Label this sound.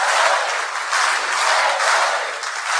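applause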